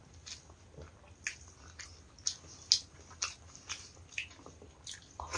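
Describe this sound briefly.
Close-miked chewing.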